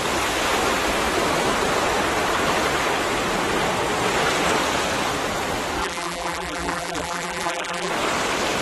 Shimen, New Taipei City - The sound of the waves
25 June, 15:21